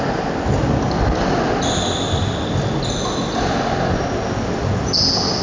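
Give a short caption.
Squash rally: a few sharp hits of the ball off racket and walls, with rubber-soled shoes squeaking briefly on the wooden court floor.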